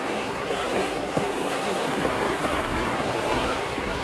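Sea surf washing against a rocky shore, with wind on the microphone.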